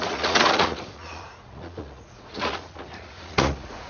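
Rustling and handling noises, then one sharp thump about three and a half seconds in, with a steady low hum underneath.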